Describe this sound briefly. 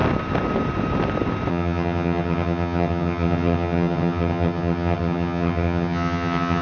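Military helicopter turbine engines and rotor running, a steady high whine over a dense rush of rotor and wind noise, heard from inside a UH-1Y Venom's open cabin door. The sound shifts abruptly a few times.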